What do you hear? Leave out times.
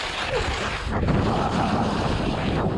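Wind buffeting a skier's camera microphone at racing speed, with skis carving and scraping on packed snow through a series of turns.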